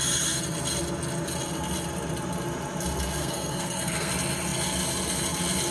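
Mains water hissing steadily through an open central-heating filling-loop valve as the drained, sealed system refills and builds up pressure.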